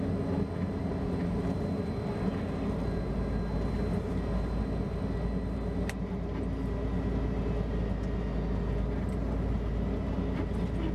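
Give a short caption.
Semi truck's diesel engine running at low speed while the rig creeps across a parking lot, heard from inside the cab.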